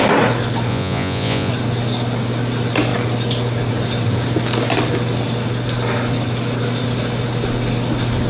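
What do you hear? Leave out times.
Steady hum with trickling, running water from the room's tank pumps and filters.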